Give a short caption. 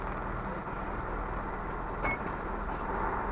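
CAS 20 S2Z Terno fire truck driving.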